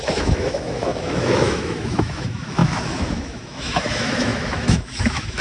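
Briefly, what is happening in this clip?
Footsteps in snow and a plastic Pyranha whitewater kayak dragged on a rope, its hull scraping over snow and dry grass, with irregular knocks as it is handled.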